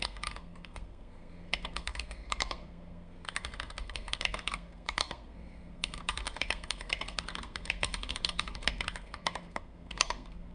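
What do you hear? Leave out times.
Fast touch-typing on a Tofu 60 mechanical keyboard with a brass plate, lubed and filmed Everglide Dark Jade switches and PBT OEM-profile blank keycaps: a dense, quick run of keystrokes.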